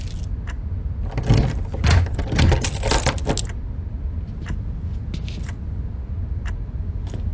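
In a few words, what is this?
clock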